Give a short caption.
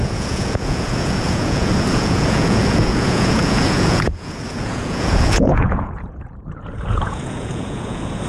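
Whitewater rushing and splashing around a kayak as it runs a river rapid, heard on a GoPro's microphone with wind noise. The rush builds and is loudest mid-way through the drop.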